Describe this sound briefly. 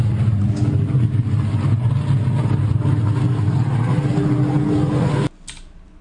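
Electrical arc flash in a high-voltage switchgear cabinet: a sudden blast.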